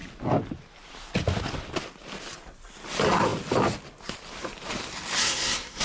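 Camping gear being shifted around in a pickup bed: nylon tent bags and packs rustling and bumping in irregular bursts, the loudest a little past the middle.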